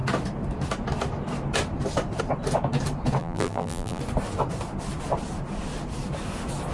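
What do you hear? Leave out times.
Upright garment steamer's head being passed over a cotton shirt on a hanger: irregular clicks and knocks of the steamer head and hanger with fabric rubbing, over a low steady hum.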